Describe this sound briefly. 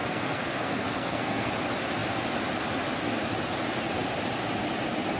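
Steady rush of the Leghvtakhevi waterfall, water cascading over rocks into a pool.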